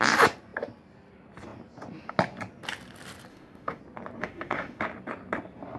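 Slime squished into a small plastic jar, then the jar's plastic screw-on lid twisted shut, giving a string of light plastic clicks and scrapes.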